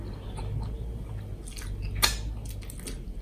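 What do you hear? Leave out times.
Close-miked chewing of a mouthful of cheeseburger: soft, wet mastication with scattered mouth clicks and smacks, three of them sharper than the rest.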